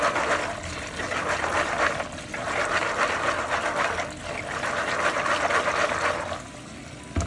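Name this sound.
water tap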